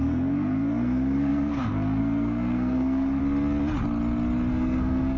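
Royal Enfield Guerrilla 450's single-cylinder engine under a full-throttle launch from standstill, revs climbing hard through the gears. Quick upshifts break the climb about one and a half and three and a half seconds in, the pitch rising again after each.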